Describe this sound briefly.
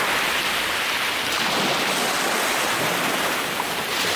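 Ocean surf.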